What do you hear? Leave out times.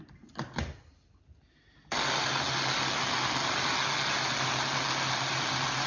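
A few light knocks.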